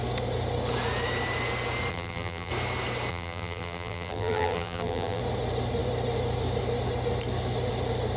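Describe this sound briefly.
Hardinge HLV-BK toolroom lathe running while an insert tool takes a finishing cut along a metal spindle turned between centres: a steady machine hum with a hiss of cutting.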